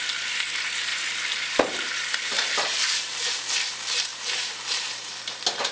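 Onions, capsicum and green chilies sizzling in hot oil in a wok. A sharp knock about one and a half seconds in, then the wok is tossed: the vegetables rush and scrape across the metal in a run of uneven swishes.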